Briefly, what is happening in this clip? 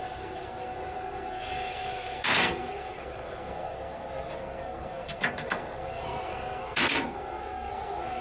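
Rail-car chemical toilet flushing.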